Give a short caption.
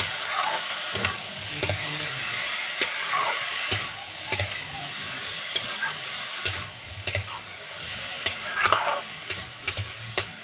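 Marinated chicken, onion, tomato and potato sizzling in hot oil in a metal karahi, stirred with a metal spatula that scrapes and clicks against the pan. The sizzle starts loud and slowly dies down as the pan cools under the added food.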